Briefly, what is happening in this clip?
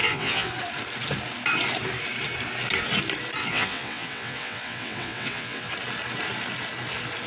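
Shrimp sizzling in the inner pot of a rice cooker while a spoon stirs them.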